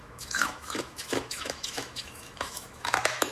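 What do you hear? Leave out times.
Hard clear ice bitten and chewed close up.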